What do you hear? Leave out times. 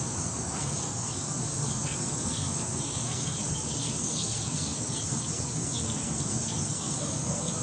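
Outdoor ambience: wind rumbling on the microphone under a steady high hiss and many short high ticks.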